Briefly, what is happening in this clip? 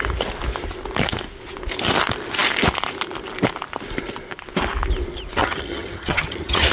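Footsteps crunching irregularly over dry, stony dirt and scrub.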